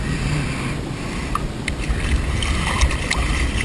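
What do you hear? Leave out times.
Water splashing and sloshing as a speckled trout is gripped and handled in a rubber landing net at the water's surface.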